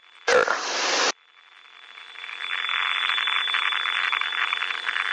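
Crackling hiss of radio static in the aircraft's headset audio, swelling over about a second and a half and then holding steady, with a faint high steady whistle running through it.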